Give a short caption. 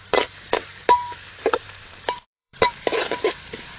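A metal spatula scrapes and stirs in a steel wok of hot oil.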